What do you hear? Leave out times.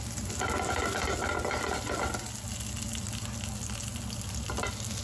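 Dried octopus pieces sizzling and crackling as they fry in a nonstick pan.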